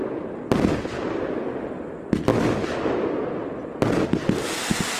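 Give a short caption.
Aerial fireworks display: about five sharp bangs of bursting shells, each trailing off in crackling rumble.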